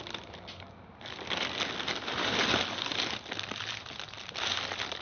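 Clear plastic zip-top bags and a plastic shopping bag crinkling and rustling as they are handled and sorted, on and off, louder from about one and a half seconds in and again near the end.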